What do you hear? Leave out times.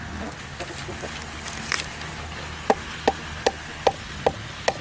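Machete blade striking a bamboo pole.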